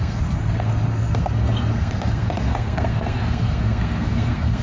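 Metal spoon stirring thick liquid-detergent slime in a plastic tub, with scattered light clicks and taps as the spoon knocks the tub, over a steady low rumble.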